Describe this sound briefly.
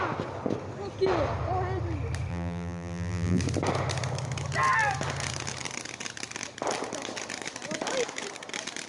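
Ground fountain firework spraying sparks.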